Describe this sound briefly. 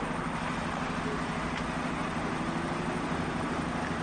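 Steady low hum and rumble of a distant vehicle, even throughout with no build-up.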